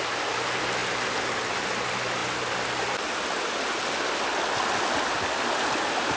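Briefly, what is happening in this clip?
Shallow rocky river running over riffles and rapids.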